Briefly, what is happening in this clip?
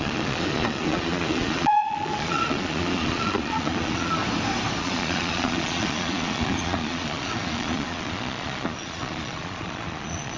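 Manning Wardle L Class saddle-tank steam locomotive working past at low speed with a carriage: steam exhaust and wheels clacking over the rails, with light squealing from the wheels.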